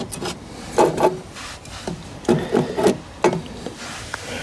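Stepper drive modules being shifted around inside a controller enclosure: several short scrapes and light knocks as they are slid and set down on the case floor, irregularly spaced.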